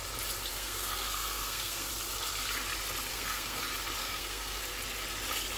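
Marinated chicken pieces sizzling steadily in hot oil in a frying pan, with a few faint clicks of tongs as the pieces are turned.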